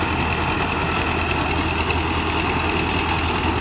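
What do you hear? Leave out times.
Farmtrac 6055 tractor's diesel engine running steadily while it drives a Panesar tractor-mounted combine harvester at work, its threshing and blowing machinery running with it in one steady drone.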